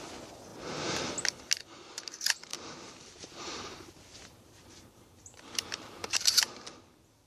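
Scattered sharp clicks and small metallic rattles of handled gear amid rustling movement, in two clusters: about one and a half seconds in, and again five and a half to six and a half seconds in.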